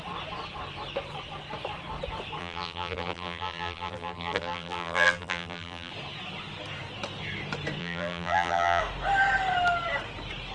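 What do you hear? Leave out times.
Chickens clucking.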